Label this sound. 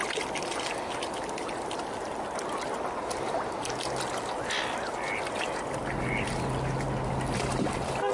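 waterfowl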